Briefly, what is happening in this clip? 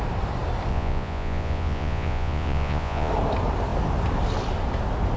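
Steady low rumble of city traffic and road noise from a car driving along a street.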